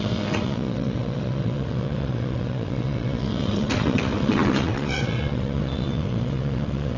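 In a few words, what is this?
excavator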